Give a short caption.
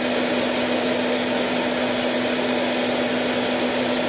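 Daewoo DMV-500 CNC vertical machining center's spindle running, a steady motor whine.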